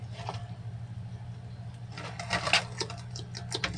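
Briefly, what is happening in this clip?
Bearded dragon scrabbling and feeding in a plastic tub of loose substrate and superworms.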